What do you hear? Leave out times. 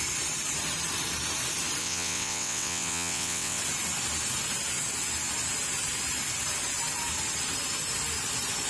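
Sago trunk grating machine running steadily, its motor and spinning toothed drum shredding pieces of split sago trunk into pulp as they are pushed against it.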